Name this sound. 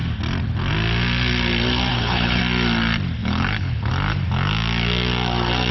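ATV engine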